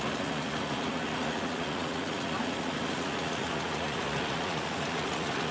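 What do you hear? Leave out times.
Dechentreiter JD 46 threshing machine running steadily as sheaves of grain are fed into it: a continuous mechanical drone with a low hum and rattle.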